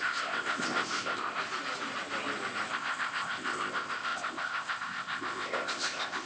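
Sound-fitted model steam locomotive chuffing steadily in a fast, even rhythm as it runs with its train.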